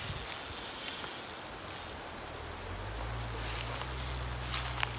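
Insects trilling in high-pitched bursts that start and stop every second or so from the pond-side vegetation. A low steady hum comes in about halfway through.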